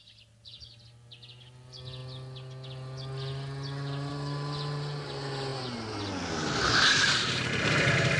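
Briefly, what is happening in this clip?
A motorcycle engine.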